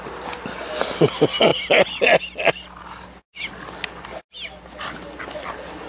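Dogs playing tug-of-war over a toy, with a quick run of about seven short barks or yips starting about a second in. The sound drops out completely twice, briefly, near the middle.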